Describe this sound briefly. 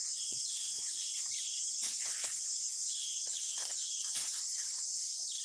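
Steady high-pitched drone of forest insects.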